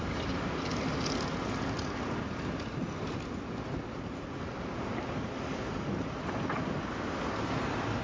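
Wind buffeting the microphone over a steady low rumble of dockside machinery, with a single sharp knock about six and a half seconds in.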